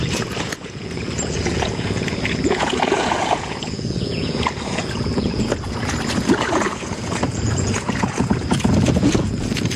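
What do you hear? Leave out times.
Water splashing and sloshing beside a kayak as a hooked bass thrashes at the surface and is landed by hand, with scattered clicks and knocks throughout.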